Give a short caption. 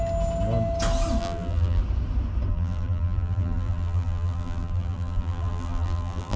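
Semi truck's diesel engine idling with a low rumble, heard from the cab.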